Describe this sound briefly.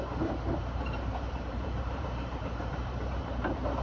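A train running along the rails, heard from on board: a steady low rumble with the wheels clacking over rail joints.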